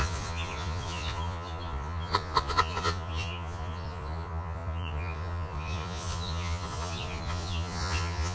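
Footsteps crunching through dry fallen leaves, with a few sharp crackles about two to two and a half seconds in, over a steady low rumble.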